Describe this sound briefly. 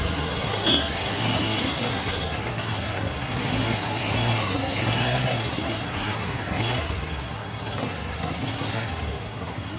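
City traffic heard from a moving motorcycle: steady engine and road noise.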